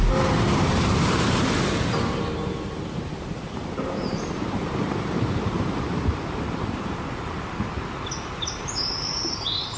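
Steady outdoor ambient noise, with birds chirping near the end. A louder swell fades away over the first couple of seconds.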